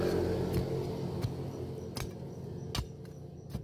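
A long metal digging tool stabbed into soil, with sharp strikes about every three-quarters of a second, six in all. Under the first strikes a steady engine hum fades away.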